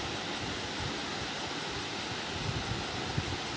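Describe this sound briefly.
Muffled rustling and low bumping close to the phone's microphone over a steady hiss, while a dog mouths and gnaws playfully at a person's hand.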